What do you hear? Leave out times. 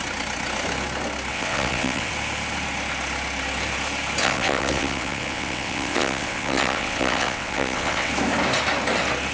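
John Deere backhoe loader's engine running steadily while the bucket works at broken concrete slab, with scattered short clanks and knocks of steel on concrete throughout.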